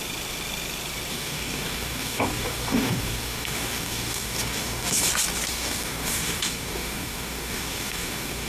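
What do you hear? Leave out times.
Mostly quiet room tone with a faint steady high hum.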